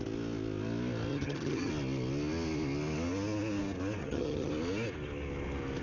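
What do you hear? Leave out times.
Dirt bike engine being ridden hard.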